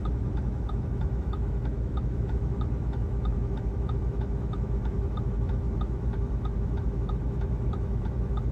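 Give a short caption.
Semi-truck cab interior at highway speed: a steady, loud drone of the diesel engine and road noise.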